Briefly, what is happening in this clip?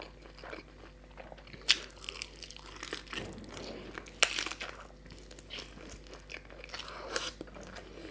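Close-up chewing and biting of a man eating chicken curry and a masala-coated boiled egg with his fingers, with irregular sharp mouth clicks.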